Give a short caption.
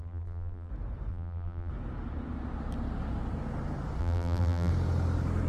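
Road traffic.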